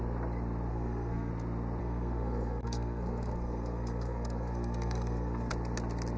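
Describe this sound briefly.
Kubota B7100 subcompact tractor's three-cylinder diesel engine running while the backhoe is worked.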